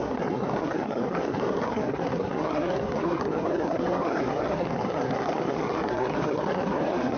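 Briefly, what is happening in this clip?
Strong wind blowing across the microphone: a steady, loud rush with no break.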